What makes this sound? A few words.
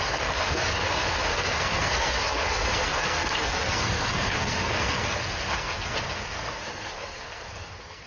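background noise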